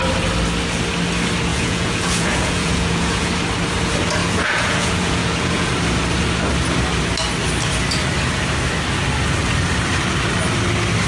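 Steady low machine hum with a sharp knock about four seconds in and a smaller click about three seconds later.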